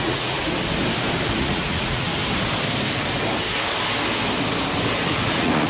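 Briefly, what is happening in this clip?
High-pressure water jet from a car-wash pressure-washer wand, spraying mud off a zero-turn mower deck and an aluminium trailer bed in a steady hiss.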